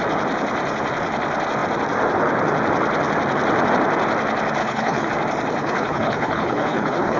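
Steady rushing roar of big breaking surf, with no distinct impacts or pitch.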